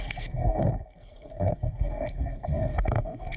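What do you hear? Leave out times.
Water churning and bubbling around a swamped, capsized canoe, heard through a camera submerged underwater: muffled gurgling with irregular knocks and thumps.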